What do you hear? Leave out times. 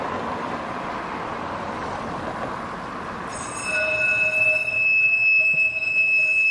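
Heritage tram running on rails.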